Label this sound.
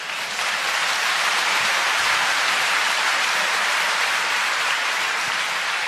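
applause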